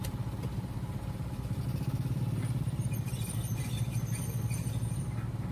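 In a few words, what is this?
excavator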